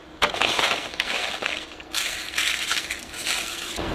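Coarse salt being poured and spread by hand over aluminium foil in a pot, a gritty crunching rustle in a few bursts, laying a salt bed for salt-roasting king prawns. A single sharp click near the end.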